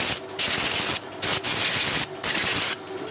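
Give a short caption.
Steady hum of a running motor.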